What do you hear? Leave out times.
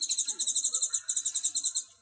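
A high-pitched, rapid, evenly pulsing trill from a small animal, in two long runs.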